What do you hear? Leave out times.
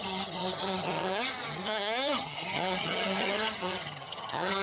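Several radio-controlled 4WD race cars driving on a dirt track. Their motors whine in overlapping tones that rise and fall quickly with the throttle.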